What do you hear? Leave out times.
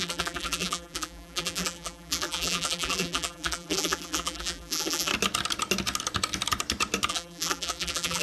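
Royal Kludge RK61 mechanical keyboard with its stock ABS shine-through keycaps being typed on fast, a dense run of key clicks and clacks.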